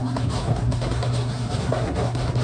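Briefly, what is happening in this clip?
Omega boar-bristle shaving brush scrubbing soap lather over a wet beard: a faint, steady, scratchy swishing of bristles on skin and whiskers.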